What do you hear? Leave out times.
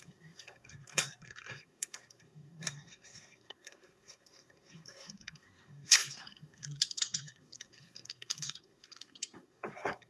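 Hard plastic parts of a toy fuel tanker wagon being handled and fitted together: irregular small clicks and rattles, with a few louder snaps scattered through.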